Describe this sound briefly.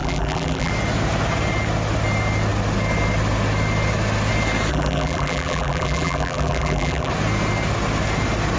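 Asphalt cold milling machine at work, its diesel engine running steadily under load while the cutting drum grinds up the road surface and the conveyor drops milled asphalt into a dump truck. A high warning beeper sounds in short, evenly spaced beeps over the machine noise.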